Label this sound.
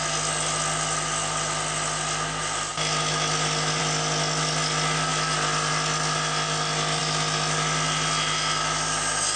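scroll saw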